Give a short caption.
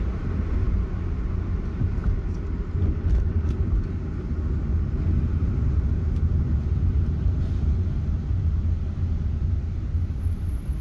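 Inside a car's cabin: low rumble of engine and road noise while driving.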